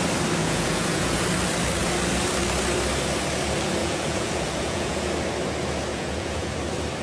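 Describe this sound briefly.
Several petrol go-kart engines running together on a track, heard as a loud, steady din that echoes around a large indoor hall, with faint engine notes wavering up and down.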